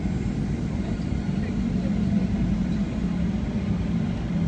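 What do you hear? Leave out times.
Boeing 737-400's CFM56 jet engines running at taxi power, heard from inside the passenger cabin as a steady low drone with a humming tone.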